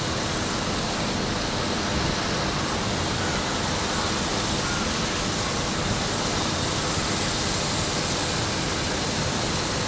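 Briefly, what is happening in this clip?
Automatic train washer spraying water over an E5 series Shinkansen: a steady rushing noise.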